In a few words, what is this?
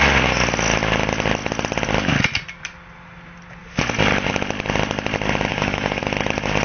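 brush cutter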